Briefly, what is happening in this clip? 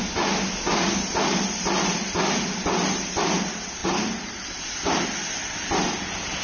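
Gr-332, a 1951 narrow-gauge steam locomotive under steam.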